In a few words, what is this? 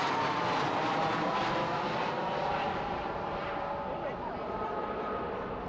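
aircraft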